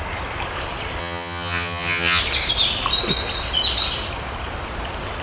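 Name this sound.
bird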